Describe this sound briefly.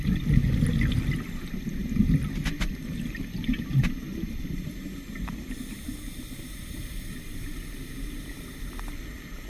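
Scuba diver's breathing heard underwater through a GoPro housing.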